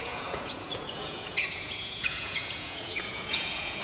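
Badminton doubles rally: a string of sharp racket hits on the shuttlecock mixed with short squeaks of court shoes on the floor, ringing slightly in a large hall.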